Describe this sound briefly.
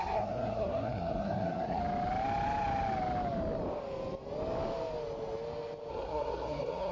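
FPV quadcopter's brushless motors and propellers whining.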